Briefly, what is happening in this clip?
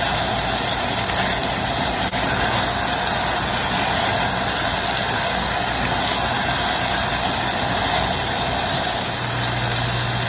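Diced apples sizzling in butter and sugar in a nonstick sauté pan as the juices cook off, stirred with a silicone spatula. There is a steady hiss.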